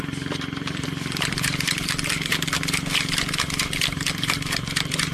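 Small outrigger boat engine running steadily at low speed. From about a second in, many irregular sharp clicks and ticks sound over it.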